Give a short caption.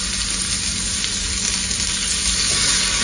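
Chopped mushrooms sizzling steadily as they fry in a non-stick frying pan, with a few faint clicks as the food is handled.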